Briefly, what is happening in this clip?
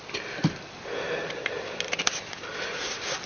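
Small parts of a diecast toy model being handled and fitted together by hand: scattered light clicks, taps and rubbing.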